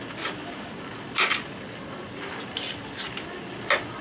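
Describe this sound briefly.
Small metal spatula spreading a crunchy chocolate-feuilletine croustillant over a biscuit on a metal tray, with light scraping and scattered clicks of the blade knocking against metal.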